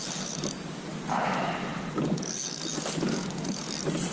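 Spinning reel being cranked to bring in a hooked fish: a light mechanical whir with scattered clicks.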